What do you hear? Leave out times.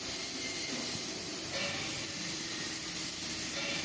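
Hydraulic CNC press brake (200-tonne, 6-metre) running its hydraulic power unit.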